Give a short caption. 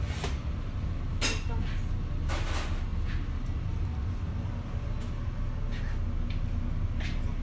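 Commercial kitchen background: a steady low rumble with a few short clicks and knocks.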